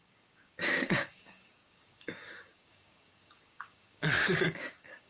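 A few short, breathy bursts of a person's voice: one about a second in, a faint one, then the loudest near the end.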